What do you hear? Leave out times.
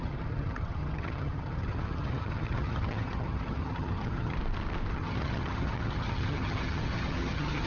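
Steady rain on a wet city street.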